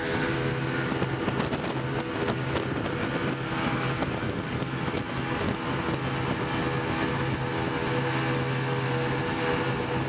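Motorboat engine running steadily under way, a constant drone with a fixed pitch, with wind noise on the microphone.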